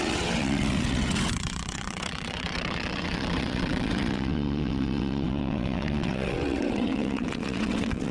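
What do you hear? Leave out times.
Stihl two-stroke chainsaw running for the whole stretch.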